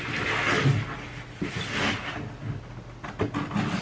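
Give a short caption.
Scissors cutting open a cardboard shipping box.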